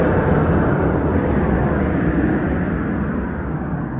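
A low, rumbling wash of noise with no clear notes, part of an instrumental album track, slowly fading.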